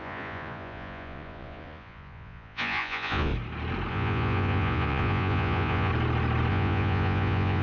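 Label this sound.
diesel engine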